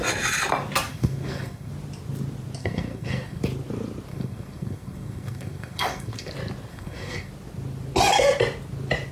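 A cat purring softly and steadily, with a short, louder noisy sound about eight seconds in.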